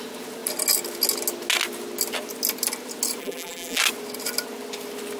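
Small metal clicks and clinks of a brake line flaring tool being handled in a bench vise as its yoke and bar knock together, with two sharper knocks about one and three and a half seconds in. A faint steady hum runs underneath.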